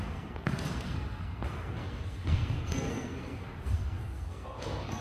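A football being kicked and bouncing on a wooden sports-hall floor: several sharp thuds, roughly one a second, each ringing on in the hall's echo.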